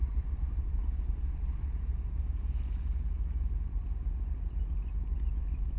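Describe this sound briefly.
Steady low rumble as a large container ship passes close by, mixed with wind buffeting the microphone.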